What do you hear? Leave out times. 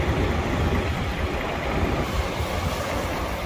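Vehicle engines idling with a steady low hum while a Toyota Land Cruiser is driven off a car-transporter trailer down its metal loading ramps.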